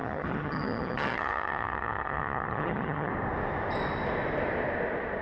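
Handball court: a single sharp, echoing smack of the handball about a second in, with brief sneaker squeaks on the hardwood floor just before it and again about three and a half seconds in, over steady room noise.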